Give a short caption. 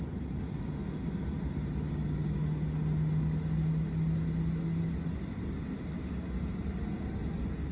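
Boeing 737-800's CFM56-7B jet engines heard from inside the cabin, spooling up to takeoff thrust.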